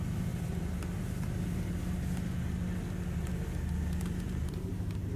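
A diesel engine on the train runs at a steady speed, giving a low hum of several steady tones with faint scattered ticks. One of the lowest tones drops away near the end.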